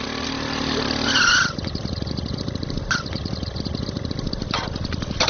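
Motorcycle engine running: it builds up for about two seconds, then settles into a fast, even idle.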